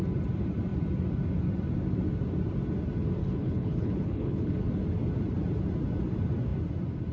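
Steady engine and airflow noise inside a Boeing 737-800's passenger cabin: a deep, even rumble at a constant level with a faint steady hum above it.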